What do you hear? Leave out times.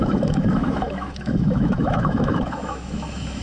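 Scuba diver breathing through a regulator underwater.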